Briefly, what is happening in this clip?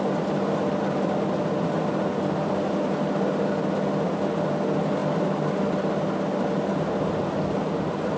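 Fasco Heat Cycler industrial ceiling fan running steadily on its high speed: an even rush of air from the blades over a low, steady motor hum.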